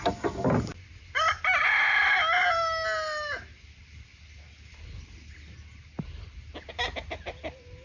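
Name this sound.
rooster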